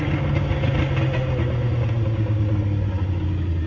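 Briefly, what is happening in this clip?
Yamaha motorcycle engine heard from the rider's seat, its pitch rising and falling with the throttle.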